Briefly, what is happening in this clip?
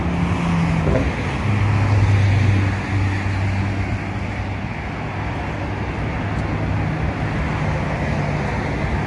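Steady road traffic noise from passing cars.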